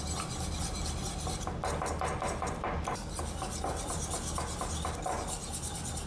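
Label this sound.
whisk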